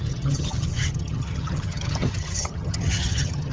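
Boat motor idling steadily, with water splashing and lapping against the hull and wind buffeting the microphone. A single low thump about two seconds in.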